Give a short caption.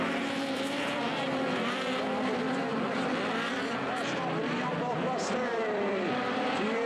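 A field of VW Beetle autocross cars racing on a dirt track, several air-cooled flat-four engines running at once. Their pitches keep rising and falling as the drivers accelerate and back off through the corners.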